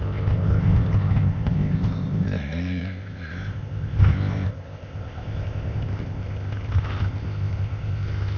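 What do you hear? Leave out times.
Nissan Patrol 4x4's engine working under load as it climbs a steep muddy hill.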